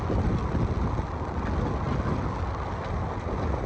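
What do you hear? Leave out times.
A car driving along an unpaved gravel road: steady tyre and road rumble with wind buffeting the microphone.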